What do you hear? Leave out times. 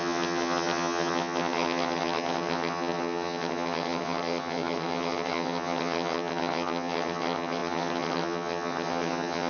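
Heavy ocean surf surging and churning among layered limestone rock stacks.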